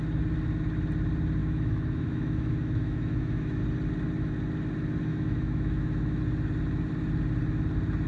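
Engine of a bamboo-outrigger boat (bangka) running steadily under way, a constant low drone with no change in speed.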